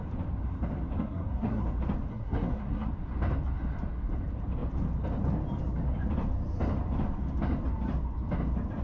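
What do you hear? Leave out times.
Passenger train running along the line, heard from inside the carriage: a steady low rumble of wheels on rail with faint scattered clicks.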